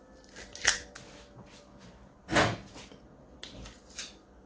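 Metal garlic press clicking and knocking as garlic cloves are squeezed through it into a bowl of mayonnaise, then a knife scraping the pressed garlic off the press. A few short knocks, the loudest about two and a half seconds in.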